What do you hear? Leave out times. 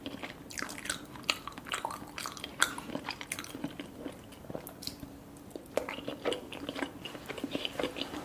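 Close-miked eating of a soft, syrup-soaked dessert ball: a bite.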